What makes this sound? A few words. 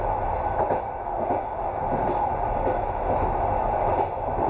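train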